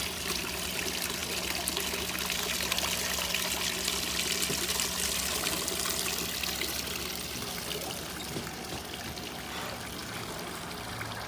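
Water pouring and trickling steadily into a backyard pond from a pipe, fading near the end.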